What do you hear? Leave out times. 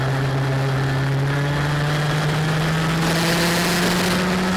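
Race car engine pulling hard.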